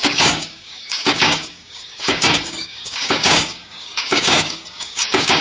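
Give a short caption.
Automated snapband machine cycling on an automatic run, feeding stainless steel strip and cutting it to length.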